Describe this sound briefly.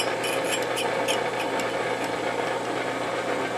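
Surface grinder running steadily, its wheel grinding a steel block while the table is cranked under it by hand.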